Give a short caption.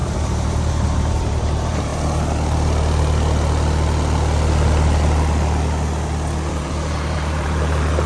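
Outdoor heat pump condensing units running: a steady low hum from the compressor with the rushing air of the condenser fan.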